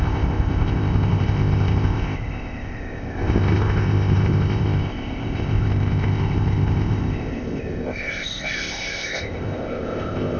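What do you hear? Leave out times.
Class 37 diesel locomotives' English Electric V12 engines running, a deep steady rumble as one passes and others stand in the station.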